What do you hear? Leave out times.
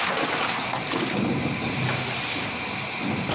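Coconut pieces tipped from a plastic crate into a steel tank of hot water: irregular splashing with several sharp knocks.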